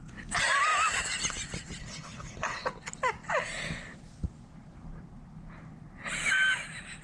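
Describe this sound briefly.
Breathy, wheezy vocal sounds from a person.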